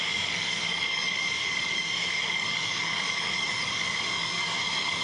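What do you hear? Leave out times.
F-16 Fighting Falcon jet engines running at taxi power. The sound is a steady, loud, high-pitched turbine whine over a rushing roar.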